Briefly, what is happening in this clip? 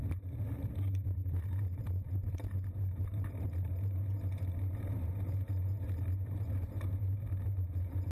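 Steady, loud low rumble of a moving bicycle picked up by a seat-post-mounted GoPro Hero 2 in its housing: wind and road vibration, with street traffic behind it. A few short clicks break through from bumps in the road.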